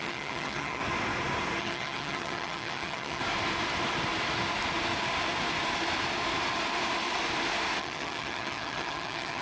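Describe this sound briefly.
Freight train of open box wagons approaching and rolling past.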